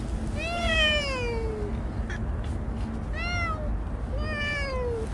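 A cat meowing three times, each call falling in pitch; the first, about half a second in, is the longest.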